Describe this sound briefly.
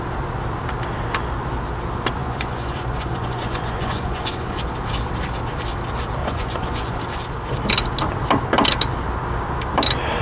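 Hand gear-oil pump being worked to fill an ATV rear differential: faint clicks and scrapes over a low steady hum.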